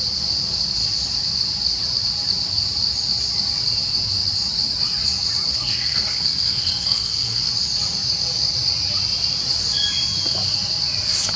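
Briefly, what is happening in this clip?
Steady, unbroken high-pitched drone of insects in chorus, with short faint chirps scattered here and there.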